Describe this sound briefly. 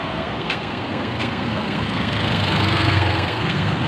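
City street traffic noise.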